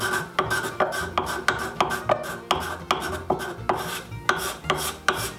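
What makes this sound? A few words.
wood rubbing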